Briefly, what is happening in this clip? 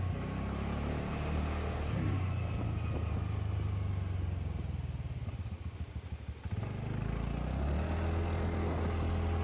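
Motor scooter engine running steadily as it is ridden, heard from the rider's seat as a low, even drone.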